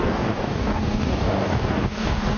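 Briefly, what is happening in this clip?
DJI Phantom quadcopter's brushless motors and propellers running with a steady loud hum, heard from a camera on the drone itself, with prop wash buffeting the microphone.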